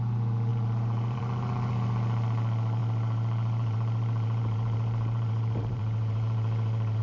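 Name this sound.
car engine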